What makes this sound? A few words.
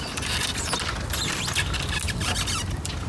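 loppers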